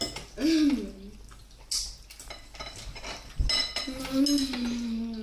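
A metal fork clinking and scraping on a plate. There is a sharp clink at the start and a louder, ringing one a little under three and a half seconds in. A toddler's voice makes short sounds in between, ending in a held hum.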